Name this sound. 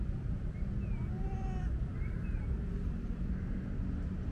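cat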